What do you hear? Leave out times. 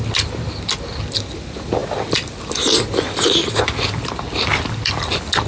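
Close-miked chewing and mouth clicks of a person eating rice and pork curry by hand, many short, irregular wet clicks.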